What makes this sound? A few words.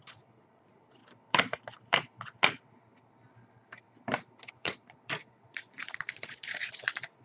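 card pack wrapper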